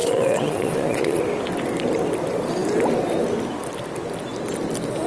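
Cat making a low, continuous, wavering mumble while eating, a kind of chattering 'talking' over its food, rising in pitch three times, with short wet clicks of chewing and lapping at the food.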